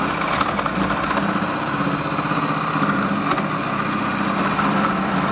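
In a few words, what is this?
cordless drill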